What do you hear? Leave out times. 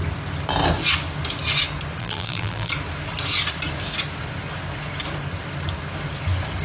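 A metal spoon stirring soup in a stainless steel pot, clinking and scraping against the sides in several bursts, over a steady low hum.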